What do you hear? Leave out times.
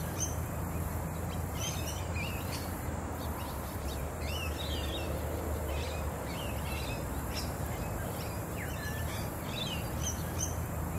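Background birdsong.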